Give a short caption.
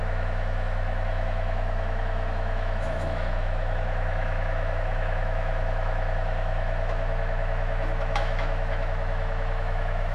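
John Deere 3E series compact tractor's diesel engine idling steadily.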